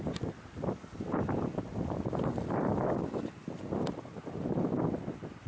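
Wind buffeting the microphone in irregular gusts, with a couple of sharp clicks from the camera being handled.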